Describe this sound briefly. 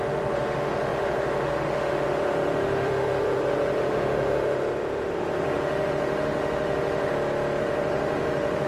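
A wood chipper's engine running steadily at speed.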